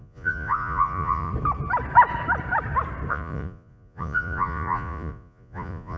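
Sled dogs whining and yipping, several high yelps falling in pitch over a held whine, in two bursts with a short break about three and a half seconds in, then a few short cries near the end.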